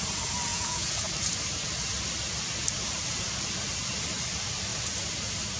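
Steady outdoor background noise with a heavy low rumble, and a faint brief high note about half a second in.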